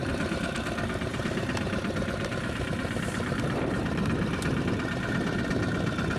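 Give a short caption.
Boat engine idling steadily.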